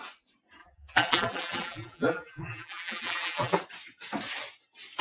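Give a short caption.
A paper mail package being opened by hand.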